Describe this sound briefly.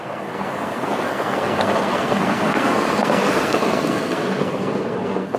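A Porsche Cayenne S drives past on a loose dirt and gravel track: a steady rush of tyres on gravel with scattered stone clicks, under a low engine note.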